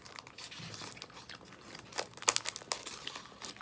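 Wrapper crinkling as it is peeled off a chocolate by hand: a run of irregular crackles, thickest about two to three seconds in.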